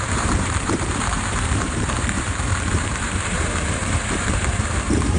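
A car driving slowly past at close range on an asphalt lane, with wind rumbling on the microphone as a steady noise throughout.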